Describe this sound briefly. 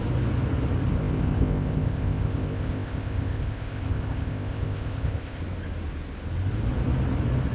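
2018 Toyota Tundra's V8 engine running at low speed on a dirt trail, its low drone swelling and easing off several times as the throttle is worked, over a steady hiss of tyre and wind noise.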